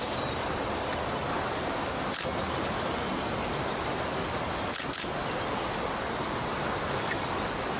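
Steady open-air background noise with faint bird chirps, broken by three sharp clicks: one about two seconds in, then two in quick succession about four and a half seconds in.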